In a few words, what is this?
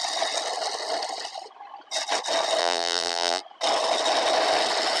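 file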